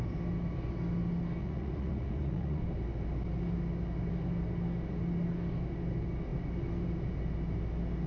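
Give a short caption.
TTC subway train running through a tunnel, heard from inside the car: a steady rumble of wheels on rail.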